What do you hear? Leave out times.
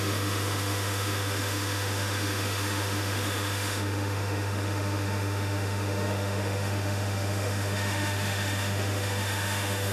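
Homemade plywood band saw running with a steady motor hum while its blade cuts small pieces of wood. The cutting hiss changes a few times as the work is fed through.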